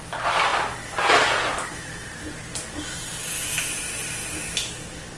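Vaping: two breathy puffs of vapour being exhaled, then a steady high hiss for about two seconds as a freshly dripped atomizer coil is fired and drawn on.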